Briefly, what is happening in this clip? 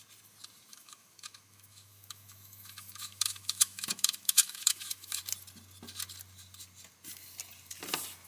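Small metallic clicks and taps as a washer and nut are threaded by hand onto an alternator's positive terminal stud, over a low steady hum.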